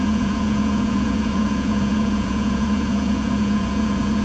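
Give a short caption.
Single-engine piston airplane's engine and propeller running steadily in flight, heard inside the cabin as a loud, even drone that holds one pitch throughout.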